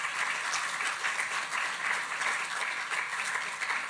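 Audience applauding to welcome a speaker, many hands clapping steadily.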